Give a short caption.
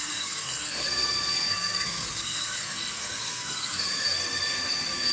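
Whine of a hand-controlled toy helicopter's small electric rotor motors as it hovers.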